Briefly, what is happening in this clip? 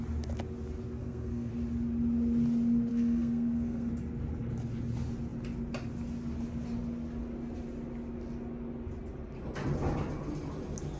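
1992 Schindler hydraulic elevator's pump motor humming with one steady low tone that swells and fades in loudness as the car travels up, over a low rumble.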